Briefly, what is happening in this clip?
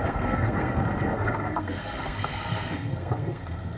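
Scuba diver breathing through a regulator underwater.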